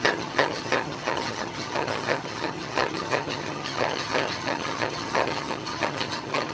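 Sauté pan of halibut in boiling cream sauce being worked back and forth on a gas burner's cast-iron grate: irregular metal scrapes and knocks, several a second.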